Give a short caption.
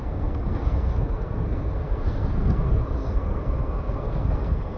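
Wind buffeting the microphone while riding a Bosch electric bike, a heavy, steady rumble. Under it runs the steady whine of the bike's Bosch mid-drive motor under pedal assist.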